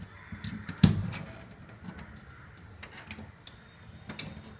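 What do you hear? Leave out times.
Plastic clicks and knocks from handling the bottom of a front-loading washing machine: the drain hose being pushed back into its clip beside the filter cap and the lower cover panel being snapped shut. A few scattered knocks come first.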